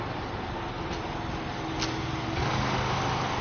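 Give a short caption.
Street traffic.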